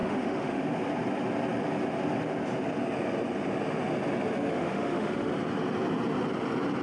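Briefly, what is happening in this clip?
Three Primus model 632 pressure blowlamps burning together at full flame: a steady, even rushing of the burners.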